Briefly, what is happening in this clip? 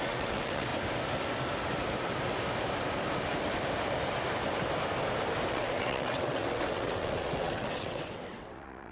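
Steam-hauled heritage passenger train running on the rails, with a steady rushing noise and rail-joint clickety-clack.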